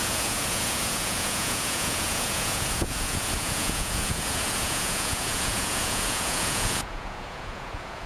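Waterfall pouring down rocks at close range: a loud, steady rush of water that cuts off suddenly about seven seconds in, leaving a quieter, duller noise.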